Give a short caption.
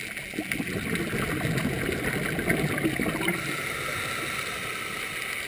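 Scuba diver breathing through a regulator underwater.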